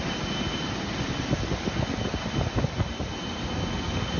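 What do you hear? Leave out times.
Cockpit noise of a KC-135 tanker's four jet engines at take-off power during the take-off roll and lift-off.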